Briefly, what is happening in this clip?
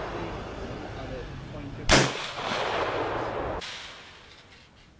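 300 Blackout AR-style pistol firing subsonic rounds.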